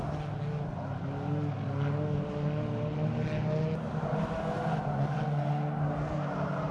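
Several banger racing cars' engines running and revving together as the cars race around the track, their overlapping engine notes rising and falling.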